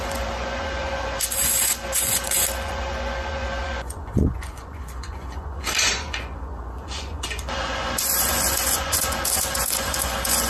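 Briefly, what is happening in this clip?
Electric arc welder crackling and sputtering in several short bursts over a steady low hum.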